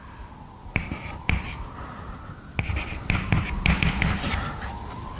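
Chalk writing on a blackboard: a scattered run of sharp taps and short scratches as the chalk strikes and drags across the board, starting about a second in.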